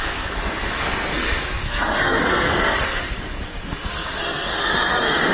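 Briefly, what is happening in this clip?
Surf breaking and washing up a sandy beach, a steady rushing with slow swells, with wind buffeting the microphone.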